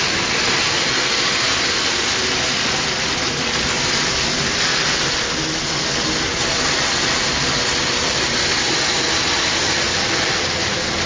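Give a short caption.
Kenmore upright vacuum cleaner running steadily, picking up wood chips from carpet, with the chips rattling and crackling as they are sucked into the bin.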